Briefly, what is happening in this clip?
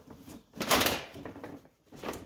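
Factory plastic breakaway fender flare being ripped off a Jeep Wrangler JK's rear fender by hand.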